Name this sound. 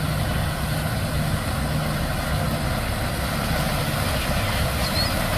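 boat engine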